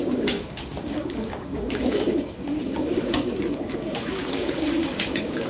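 Domestic pigeons cooing, a low warbling murmur from many birds at once, with a few brief sharp ticks scattered through it.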